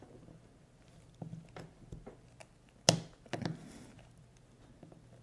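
Scattered small clicks and scrapes of a plastic pry tool working under a lithium-ion battery held down by strong double-sided adhesive tape in a GPS unit, with one sharp click about three seconds in and a couple more just after.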